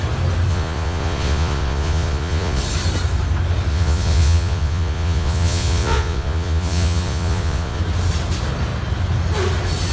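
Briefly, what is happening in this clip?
Covered hopper cars of a freight train rolling past close by: a steady low rumble from the wheels on the rails, with short squeals and clicks from the wheels coming in clusters.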